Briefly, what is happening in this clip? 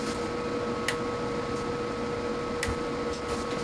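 Homemade 2 kV surge generator firing test pulses into a UNI-T UT-90A multimeter.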